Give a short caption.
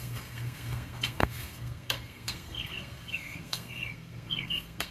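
Water drips landing on plastic, a few sharp ticks at uneven intervals, over a low steady hum.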